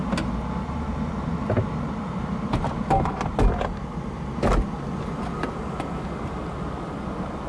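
Electro-hydraulic folding soft top of a 2002 Mercedes-Benz SL600 (R129) running steadily as the top unlatches and lifts, with several clicks and clunks from the latches and linkage, the loudest about 2.5 to 4.5 seconds in.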